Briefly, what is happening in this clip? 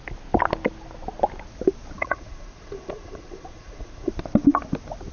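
Water sloshing and gurgling around a camera at the waterline, with irregular sharp pops and clicks as the housing dips in and out of the surface.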